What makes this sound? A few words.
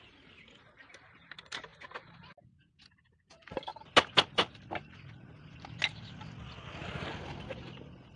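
hand tools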